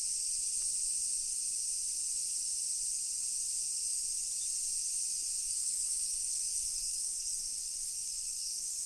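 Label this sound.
cicada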